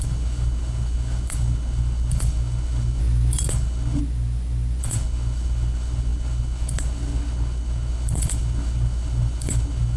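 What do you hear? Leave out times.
Computer mouse clicks, about a dozen spaced unevenly and a few in quick pairs, over a steady low electrical hum.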